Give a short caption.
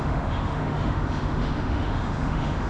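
Steady low rumble of outdoor city ambience.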